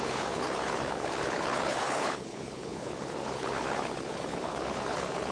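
Airplane cabin noise: a steady engine drone with rushing air and wind on the microphone. The upper hiss drops away suddenly about two seconds in, while the low drone carries on.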